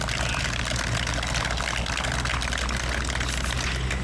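Steady low engine drone of road traffic, with a scatter of faint ticks over it.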